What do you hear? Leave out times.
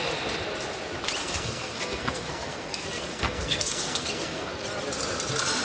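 Fencers' footwork on a piste laid over a wooden floor: repeated thuds and stamps, with sharp clicks of blades meeting, echoing in a large hall.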